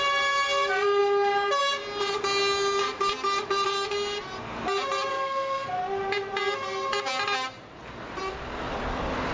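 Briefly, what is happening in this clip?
Truck air horns sounding almost without a break: a low note held steady, with higher notes stepping on and off over it like a tune.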